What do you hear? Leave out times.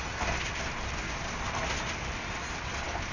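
Steady road noise of a moving vehicle at highway speed: low engine and tyre rumble with wind hiss and light scattered rattles.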